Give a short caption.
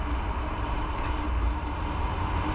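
Motorcycle riding at steady speed.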